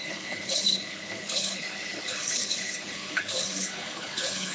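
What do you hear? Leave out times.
Meat band saw running, its blade cutting through mutton bone and meat as chops are sliced off.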